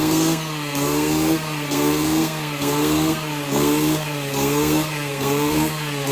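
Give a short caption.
Kioritz RMB-series brush cutter's small two-stroke engine being revved.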